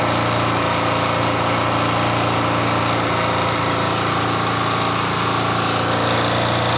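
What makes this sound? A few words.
generator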